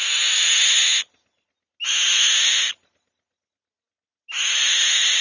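Female kite at the nest giving three loud, harsh, rasping screeches, each about a second long, with silence between them.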